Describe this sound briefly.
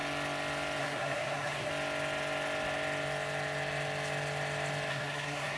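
StarQ W3 1800-watt electric high-pressure washer running steadily under load, a constant motor-and-pump hum with the hiss of its spray jet hitting the wall.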